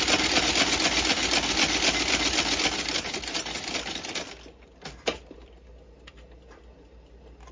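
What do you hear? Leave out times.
Outsole stitching machine running fast, driving a rapid even run of lockstitches through a shoe's new leather sole and welt.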